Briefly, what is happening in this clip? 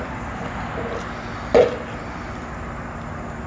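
A few sharp knocks and cracks from a whole coconut's shell being broken apart over concrete.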